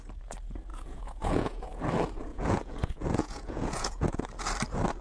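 Reshaped ice, crunchy and powdery, being bitten and chewed: a dense run of irregular crisp crunches and crumbly scraping sounds. Fingers scrape and break more ice from the block in a plastic tub.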